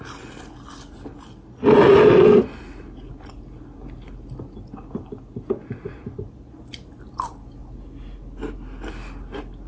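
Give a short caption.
Close-miked chewing of McDonald's French fries, with soft crunches and small mouth sounds.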